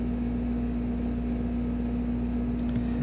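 Steady low hum with one constant tone held throughout, unchanging.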